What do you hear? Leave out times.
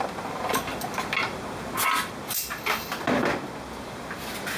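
Irregular knocks, clicks and rattles of plastic equipment cases and cords being handled, a few sharp single knocks among lighter taps.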